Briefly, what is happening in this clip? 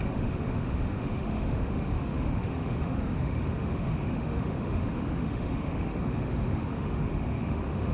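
Steady rush of water pouring from a concrete spillway culvert and churning into the channel below, with wind buffeting the microphone.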